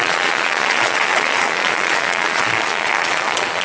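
Large audience applauding, the clapping slowly tapering off toward the end.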